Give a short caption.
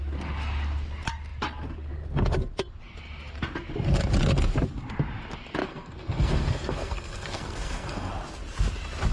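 Gloved hands rummaging through a wheelie bin of recycling: cans and glass bottles clink and knock together amid rustling plastic bags and packaging, in frequent short clatters throughout.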